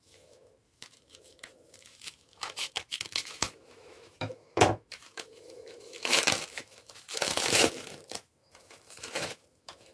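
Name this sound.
plastic wrapping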